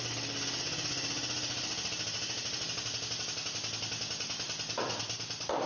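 Air-over-hydraulic pump of a frame-straightening rack running: a rapid, even pneumatic chatter with a strong hiss, starting abruptly. It is driving the hydraulic ram that pulls a damaged strut tower the last millimetre into place.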